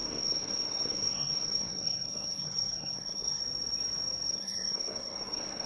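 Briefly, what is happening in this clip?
Freight train of container and tank wagons rolling past behind two diesel locomotives, a steady rumble of wheels on rail with a high-pitched squeal held throughout.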